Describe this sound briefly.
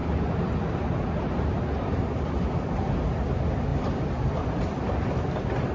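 Steady low rumble of an underground metro station, with escalators running and trains in the tunnels.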